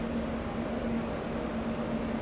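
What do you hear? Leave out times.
Steady drone of jet aircraft engines with a constant two-tone hum, under a low uneven rumble of strong wind buffeting the microphone.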